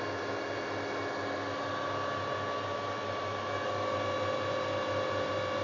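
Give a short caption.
Metal-turning lathe running with a steady whine from its motor and gearing.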